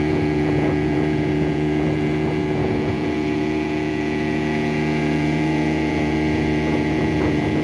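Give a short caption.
Motorboat engine running steadily at a constant speed, one unchanging drone.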